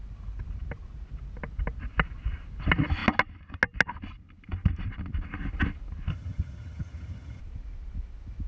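Vehicle engine running at low speed with a steady low rumble as it creeps along a dirt track, with a cluster of knocks and rattles from about one to six seconds in, densest around three to four seconds.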